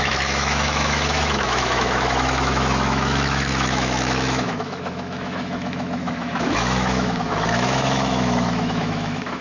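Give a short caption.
AMC Eagle's engine revving up and down under load on a rutted dirt trail, with an engine knock.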